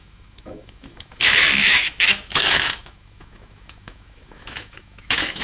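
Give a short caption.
Small metal plumbing fittings and washers clinking and rattling as they are handled.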